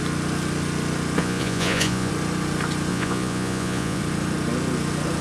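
Steady low hum of an idling engine, with a faint light clatter about one and a half seconds in.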